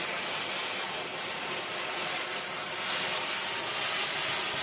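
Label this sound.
ground spinner firework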